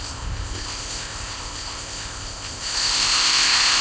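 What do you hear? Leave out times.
Thousands of plastic dominoes toppling in a chain reaction: a continuous clicking clatter.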